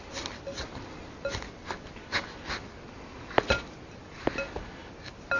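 Spatula stirring sticky shredded coconut in a glass bowl: a run of soft scraping strokes, with a few knocks against the bowl and a louder knock near the end that rings briefly on the glass.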